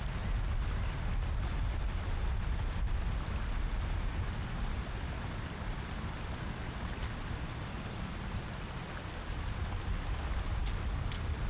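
Steady rush of river water over a shallow, stony bank, with wind rumbling on the microphone; a few sharp clicks near the end.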